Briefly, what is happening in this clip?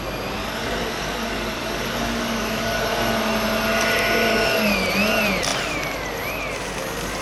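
Electric drive of an indoor RC model Airbus A310 whining steadily as the model lands and rolls along the floor.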